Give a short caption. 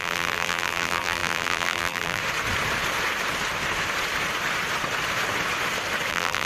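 Hailstorm: hailstones and rain pelting down hard, a dense, even, steady patter with no letup.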